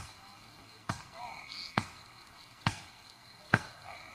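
Hatchet chopping into a pine trunk: five sharp blows at an even pace, about one a second.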